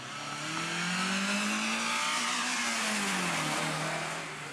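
Mazda MX-5 rally car's four-cylinder engine revving hard as the car drives past. The engine note climbs and gets louder, then drops sharply about three and a half seconds in and carries on at a lower, steady pitch.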